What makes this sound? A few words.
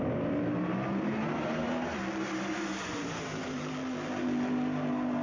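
drag racing car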